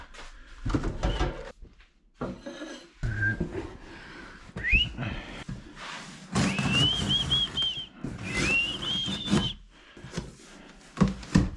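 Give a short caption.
Cardboard and plastic packaging being handled, rubbed and torn open, with scraping, knocks and several short high squeaks.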